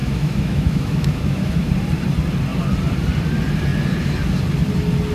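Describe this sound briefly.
Steady low cabin rumble of an Airbus A380-800 taxiing on the ground, heard from inside the passenger cabin.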